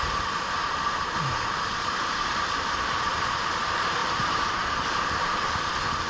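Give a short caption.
Whitewater rushing around a kayak on a river wave, with low splashing thumps against the boat.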